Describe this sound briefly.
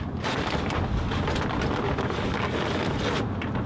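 Oak lump charcoal pieces clinking and rustling as hands dig into the pile and set mesquite wood chunks among them: a dense, continuous run of small dry clatters.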